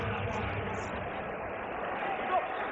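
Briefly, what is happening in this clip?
Steady crowd noise in a football stadium: a broad, even hubbub of many voices with no single sound standing out.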